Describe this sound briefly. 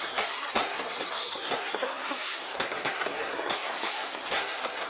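Fireworks going off continuously: a dense, unbroken crackle of firecracker bangs and pops.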